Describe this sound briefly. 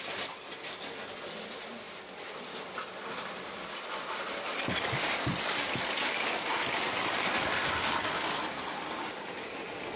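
Battery-powered LEGO trains running on plastic track.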